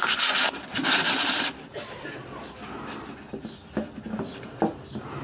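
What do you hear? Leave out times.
A power sander runs against the inside of a lime-wood (linden) bowl with a steady hum and rasp.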